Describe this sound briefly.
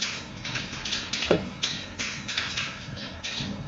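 Computer keyboard keys clicking in irregular runs of typing.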